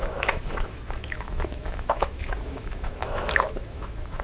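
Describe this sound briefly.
Close-up chewing and crunching of Cheetos-crumb-coated cheese balls, with irregular crisp crackles and wet mouth sounds.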